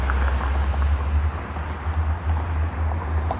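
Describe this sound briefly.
Wind buffeting the microphone, a steady low rumble with gusts, over the sound of a diesel-hauled freight train approaching in the distance.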